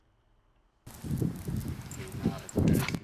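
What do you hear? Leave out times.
A single mouse click.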